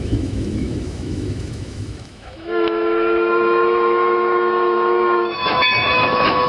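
Low rumbling thunder with rain for about three seconds. Then a steam locomotive whistle blows one long steady note of several tones at once, which turns ragged near the end and cuts off suddenly.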